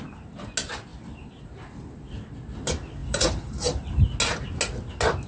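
A metal cooking spoon scraping and knocking against a metal wok while stir-frying pechay greens: two single strokes near the start, then a quick run of scrapes and clinks from about halfway on.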